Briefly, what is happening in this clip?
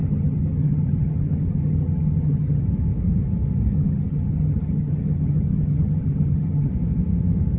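Cabin noise of an Airbus A350-900 taxiing: a steady low rumble with faint steady whining tones from its Rolls-Royce Trent XWB engines at taxi power.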